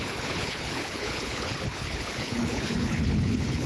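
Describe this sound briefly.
Heavy monsoon rain pouring steadily.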